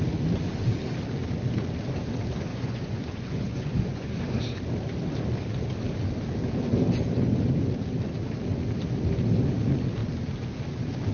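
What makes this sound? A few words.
thunderstorm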